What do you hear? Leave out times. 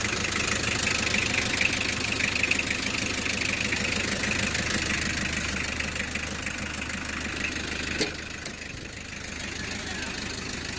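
A 1992 Nissan Vanette's 2.0-litre LD20 naturally aspirated diesel engine running steadily.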